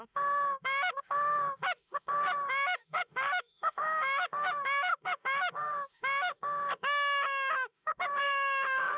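Goose calls blown in a fast, unbroken string of short clucks and honks, then two longer drawn-out honks near the end, worked to pull circling geese into the decoys.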